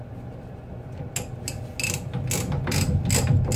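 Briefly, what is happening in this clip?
Hand socket ratchet clicking in quick runs as the rear strut-to-knuckle bolts are tightened, with a few single sharp metallic knocks between the runs.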